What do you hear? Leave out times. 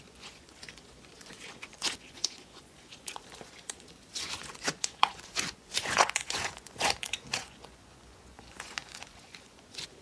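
Slime being kneaded and squeezed by hand, giving sticky clicks and pops.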